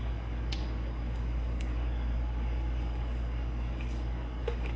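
A steady low hum throughout, with a few faint clicks and taps from handling a bottle of vinegar as it is poured over pork in a plastic mixing bowl.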